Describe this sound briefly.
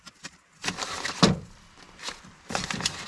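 Irregular handling clatter: clicks, knocks and metallic clinks as a metal-framed folding camp chair is pulled from a truck bed and opened.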